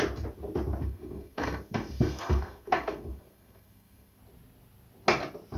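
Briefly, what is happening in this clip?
Screwdriver and hands working at a swing-arm TV wall bracket's mounting plate on the back of a TV.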